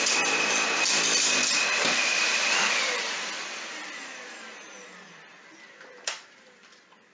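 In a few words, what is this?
vacuum cleaner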